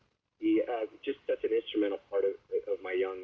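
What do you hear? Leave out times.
Speech only: a man talking in an interview, with brief pauses.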